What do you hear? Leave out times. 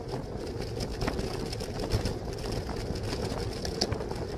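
Wind buffeting the microphone and tyre and road noise while riding a bicycle, a steady rumble with frequent small clicks and rattles.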